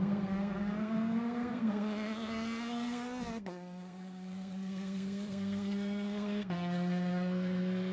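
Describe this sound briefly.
Citroën DS3 R5 rally car's turbocharged four-cylinder engine at race pace, loud throughout, its pitch climbing and falling through repeated gear changes.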